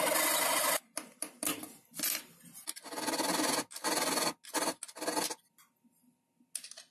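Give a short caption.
Needle file scraping a small brass bushing.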